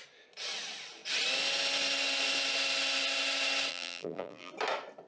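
Cordless drill running steadily for about three seconds as it bores or drives a screw into the solar panel's metal frame, followed by a few light clicks and taps.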